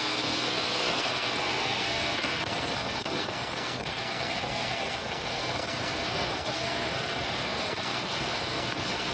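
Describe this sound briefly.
Motorboat engine running steadily at speed, mixed with the rush of wind and churning water from the hull and wake.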